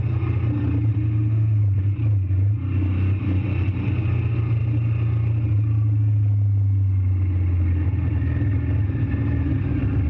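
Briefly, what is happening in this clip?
Motorcycle running at road speed, with loud, steady low rumble from the engine and wind on the microphone throughout.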